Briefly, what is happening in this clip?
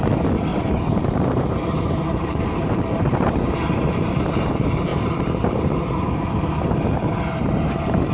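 Wind buffeting the microphone on the open deck of a moving cruise boat, over the boat's steady low engine drone. The noise is loud and even throughout.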